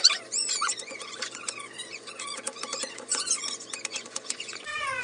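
Knife chopping green chillies directly on a stone kitchen countertop, a quick, uneven run of sharp taps. Frequent high, falling squeaks or chirps sound over the chopping.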